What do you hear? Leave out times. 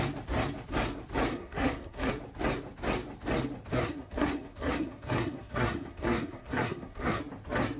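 Old Ruston single-cylinder horizontal diesel engine running steadily, with an even, slow, repeating beat.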